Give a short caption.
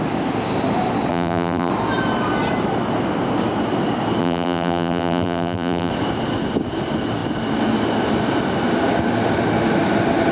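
A JR East E233-5000 series electric train departing the platform.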